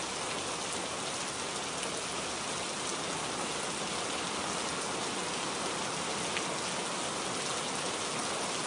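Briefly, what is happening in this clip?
Steady rain falling, an even hiss of many drops with no let-up.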